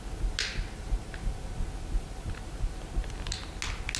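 Plastic clips of a Nexus 4's housing snapping into place as its edges are pressed shut: one sharp click about half a second in, then a quick run of three or four clicks near the end.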